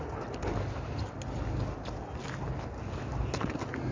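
Footsteps on a gravel track, soft and irregular, with a sharper click a little past three and a half seconds in.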